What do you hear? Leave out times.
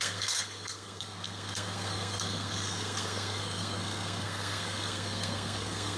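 Spoon clinking and scraping against a mixing bowl a few times while chocolate cake batter is scraped out into a paper-lined cake tin, over a steady low hum.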